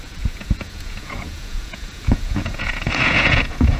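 Hands handling fishing line and a plastic swim bait: scattered small clicks and taps, with a short hiss about three seconds in.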